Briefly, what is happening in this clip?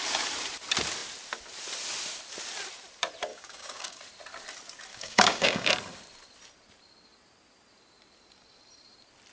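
Bamboo being chopped by hand with a blade.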